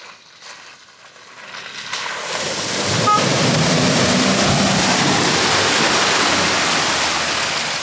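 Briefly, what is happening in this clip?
Jeep Wrangler driving through a mud puddle and passing close by.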